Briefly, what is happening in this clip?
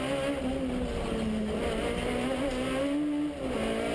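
Citroën Saxo Kit Car's 1.6-litre four-cylinder engine heard from inside the cabin, driven flat out.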